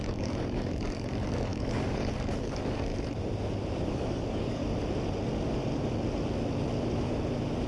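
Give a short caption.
Harley-Davidson Sportster's air-cooled V-twin running steadily at cruising speed, mixed with the rush of wind over the microphone.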